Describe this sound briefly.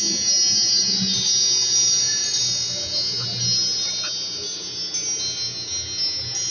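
Wind chimes tinkling, a shimmer of many high ringing tones that comes in suddenly and slowly fades away.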